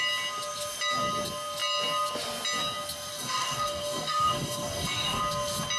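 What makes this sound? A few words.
steam locomotive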